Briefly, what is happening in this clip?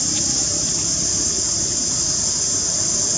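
Steady, unbroken high-pitched drone of insects in the forest, over a constant low rumble, with no calls from the macaques.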